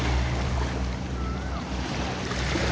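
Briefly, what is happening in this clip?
Small waves washing onto a sandy beach.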